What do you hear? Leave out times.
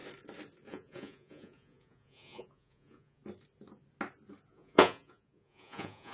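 A small hand tool scraping and rubbing against the plastic top case and metal frame of an HP Mini 110 netbook, with sharp plastic clicks.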